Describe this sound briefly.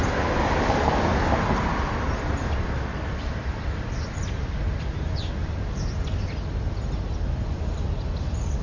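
Outdoor ambience with a steady low rumble and scattered faint short bird chirps.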